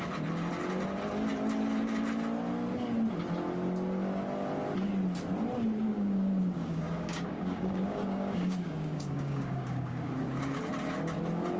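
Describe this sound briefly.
Toyota Starlet EP82 GT Turbo's turbocharged 1.3-litre four-cylinder engine heard from inside the cabin at race pace, its pitch climbing under full throttle and dropping again on each lift and gear change, over and over around the lap. A faint high whistle rises on several of the pulls as the turbocharger spools.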